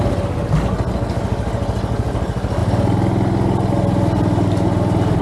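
Honda Trail 125's air-cooled single-cylinder four-stroke engine running at low speed as the bike crawls along, picking up a little about two and a half seconds in. A steady higher tone runs above the engine note.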